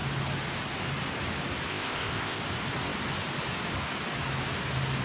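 Steady rushing of a mountain creek flowing past the campsite.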